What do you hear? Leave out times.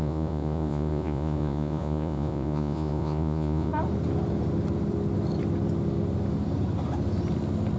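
An engine running steadily, a low, even hum.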